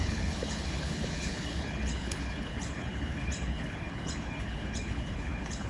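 Low, steady rumble of a diesel railcar pulling away, with light footsteps and the faint squeak of a wheeled shopping trolley ticking along at about one step every two-thirds of a second.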